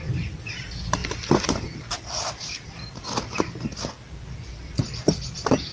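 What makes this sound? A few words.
scissors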